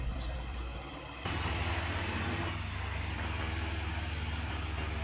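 A heavy truck's engine running, cut off abruptly about one and a half seconds in and replaced by a farm tractor's engine running steadily.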